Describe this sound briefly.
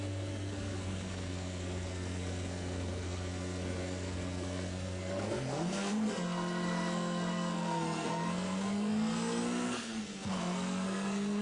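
Opel race car's engine heard from inside the cabin: it runs low and uneven.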